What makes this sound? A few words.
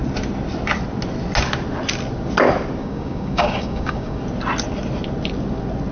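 electric screwdriver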